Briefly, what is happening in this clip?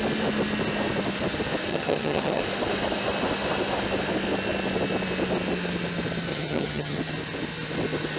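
Motorcycle engine running under way, heard from a camera mounted on the bike, with heavy wind rush over the microphone.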